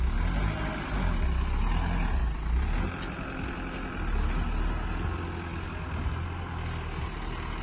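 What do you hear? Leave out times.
Diesel tractor engines running under load as a Powertrac front-loader tractor digs wet sand, a steady, loud engine rumble.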